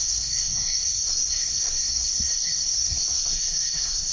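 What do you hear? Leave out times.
Insect chorus in forest: a steady, high-pitched drone, with a few faint short chirps scattered through it.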